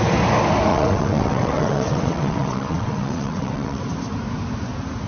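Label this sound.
ambient noise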